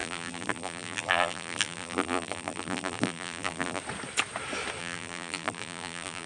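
Close-miked eating sounds: chewing and lip smacks, with scattered soft clicks as fingers gather cooked rice off a banana leaf.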